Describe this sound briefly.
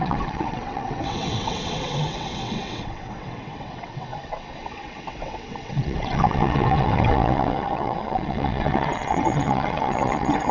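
Scuba regulator breathing heard underwater: two hissing inhalations, with long spells of bubbling, gurgling exhaust between them.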